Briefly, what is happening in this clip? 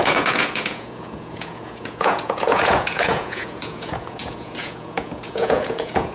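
Hard plastic dog puzzle toy clattering as a dog noses and paws its pull-out drawers. It comes in four bursts of rapid clicks and knocks, with short pauses between them.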